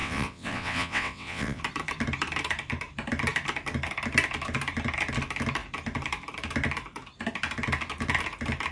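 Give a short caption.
Fast continuous typing on a Discipline 65 custom mechanical keyboard with Boba U4T tactile switches lubed with Tribosys 3204, a POM plate and high-profile SA keycaps: a dense stream of keystrokes.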